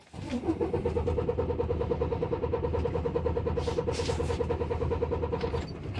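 Starter cranking a day cab semi truck's diesel engine: a brief rising whine as it spins up, then a fast, even chugging that stops about six seconds in.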